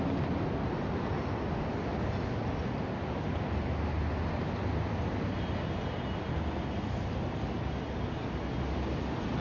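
Steady low rumble of city street traffic with general urban noise.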